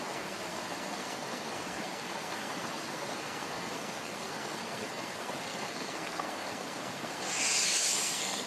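Shallow woodland stream running steadily over rocks. About seven and a half seconds in, a brief, loud hissing swish lasting about a second rises over it.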